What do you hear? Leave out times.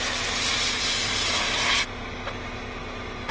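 Compressed-air blowgun hissing in three blasts onto a fresh spot weld on a steel body panel.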